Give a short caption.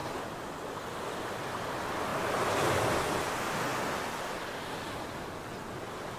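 Small ocean waves breaking and washing up a sandy beach.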